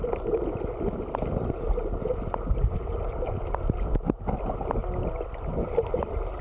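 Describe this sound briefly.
Muffled underwater water noise, a steady, shifting gurgling and sloshing heard through a camera's sealed underwater housing just below the surface.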